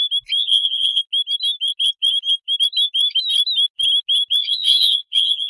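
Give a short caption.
A noisy flock of white-headed munias (emprit kaji) calling: a dense, unbroken chatter of rapid, high, short chirps.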